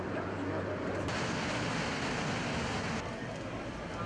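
Subway train running noise: a steady rush that grows louder about a second in and drops back near the end, under the murmur of passengers' voices.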